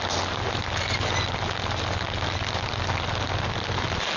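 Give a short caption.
Steady heavy rain falling on a surface, a continuous hiss dotted with many sharp individual drop impacts.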